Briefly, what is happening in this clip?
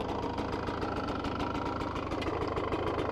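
Dirt bike engine revving hard, its pitch rising and falling again and again as the throttle is worked.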